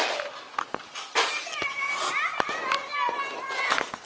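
Children's voices calling and shouting, high-pitched and fairly faint, mixed with scattered sharp clicks and rustles, the loudest a noisy burst right at the start.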